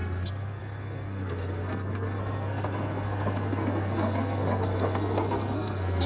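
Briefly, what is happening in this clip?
Heavy diesel earthmoving machinery running steadily.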